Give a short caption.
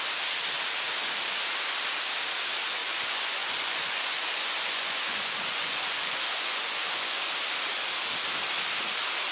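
Steady rush of falling water: a waterfall and the stream below it cascading over rocks, an even hiss heavy in the high end.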